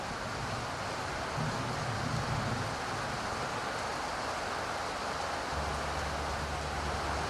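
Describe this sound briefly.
Loud, steady rushing noise spread evenly from low to high.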